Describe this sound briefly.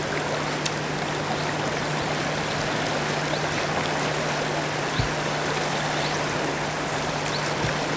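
Fast-flowing river water rushing steadily through a shallow riffle, with a faint steady low hum beneath it.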